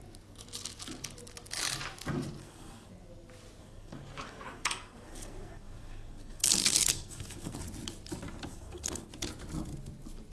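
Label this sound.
velcro strap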